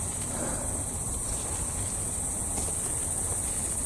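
Steady, high-pitched insect chorus: a continuous trill that does not break, over a faint low background hiss.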